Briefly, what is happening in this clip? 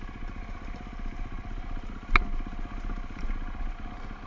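Dirt bike engine running at low speed over a rocky trail, rising and falling with the throttle.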